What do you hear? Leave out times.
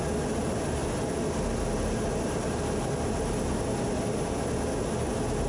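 Steady jet engine and airflow noise heard inside a fighter jet's cockpit in level flight, with a constant high whine over the rush.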